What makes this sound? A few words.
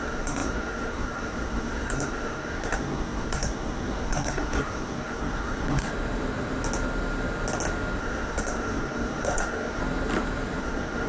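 computer mouse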